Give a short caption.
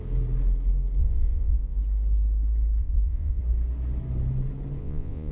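Car being driven slowly, heard from inside the cabin: a steady low rumble of engine and tyres on a concrete lane.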